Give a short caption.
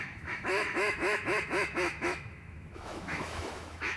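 Duck quacks in fast, repeated runs, loud and close, coming in several bursts with gaps between.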